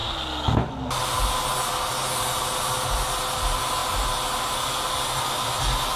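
Angle grinder winding down after a cut, its pitch falling, with a knock about half a second in. A steady hiss with a faint hum then sets in suddenly and carries on.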